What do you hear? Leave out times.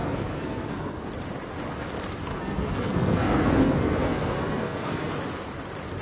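Small waves washing onto a sandy beach.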